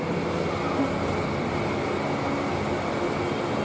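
Steady rushing background noise of a hall picked up through a microphone, with a faint steady high whine running through it.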